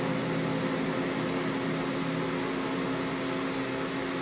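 Launch pad ambient noise around a rocket awaiting launch: a steady hum and hiss with a low, constant tone.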